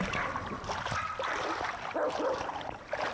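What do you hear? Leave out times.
Shallow creek water splashing and sloshing around a small dog's legs as it wades, in uneven surges.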